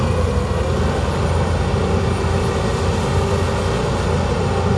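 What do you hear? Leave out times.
Case IH sugarcane harvester and a New Holland 3630 tractor running together while harvesting cane: a steady, heavy diesel drone under working load.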